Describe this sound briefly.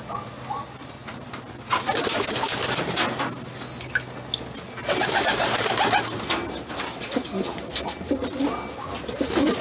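Water splashing in a bucket in about five short bursts as a pigeon is held and dunked in a bath, with pigeons cooing in between.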